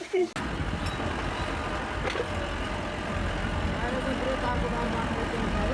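Wind buffeting a phone microphone outdoors: a steady rumbling roar of noise that starts abruptly about half a second in, with a single sharp click a little past the two-second mark and faint voices under it.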